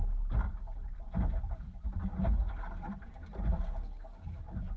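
Wind rumbling on the microphone in an open boat, with about five irregular knocks and bumps on the boat.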